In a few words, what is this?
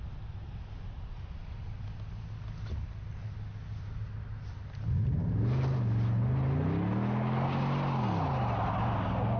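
car engine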